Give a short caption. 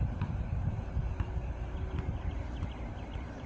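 Wind rumbling on the microphone.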